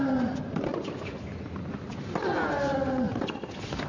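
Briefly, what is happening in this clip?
Tennis rallies: sharp clicks of racket strikes and ball bounces.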